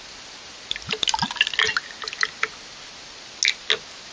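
Sweet-potato shochu poured from a bottle over large ice chunks in a glass tumbler: a second or two of glugging and clinking with short rising gurgles, then two sharp clicks a quarter-second apart.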